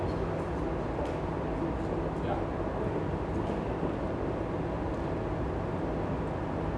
Very loud air conditioning in the foot tunnel under Cannon street station, Cousin Ln, London, UK - Very loud air conditioning under Cannon Street Station
Another tunnel for the Thames footpath and another loud air conditioning outlet. It is always dry and homeless people sleep here. It is beside the Banker riverside pub, very popular at lunchtime and a couple of historic cannons (guns) are placed incongruously nearby. Typical City of London juxtapositions. Tourists and joggers pass by.